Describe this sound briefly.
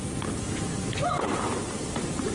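Tennis ball struck back and forth by racquets in a rally that opens with a serve.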